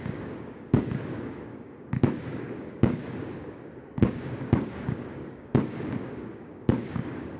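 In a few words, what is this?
firework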